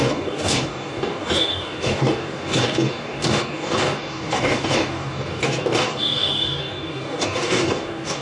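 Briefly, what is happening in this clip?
Irregular knocks and clatter over a low steady hum, with a few short high tones now and then.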